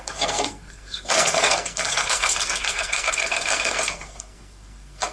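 Rapid run of small rattling clicks and scrapes from fingers rubbing over a toilet's plastic flush valve while cleaning it, lasting about three seconds from about a second in, with a few lighter clicks before and after.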